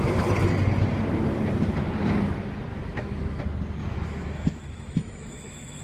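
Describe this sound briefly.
A diesel locomotive passes close by.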